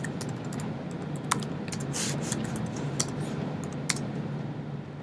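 Typing on a computer keyboard: irregular key clicks at an uneven pace, with a few sharper keystrokes, over a faint steady low hum.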